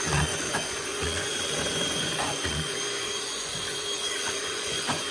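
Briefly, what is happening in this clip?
Electric hand mixer running steadily, its beaters churning thick casting-investment slurry in a plastic tub, with the beaters knocking against the tub now and then.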